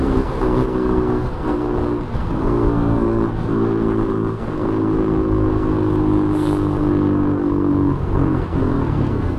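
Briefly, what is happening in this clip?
Honda Monkey 125's small single-cylinder engine running at road speed with wind on the microphone, faltering with several brief dropouts.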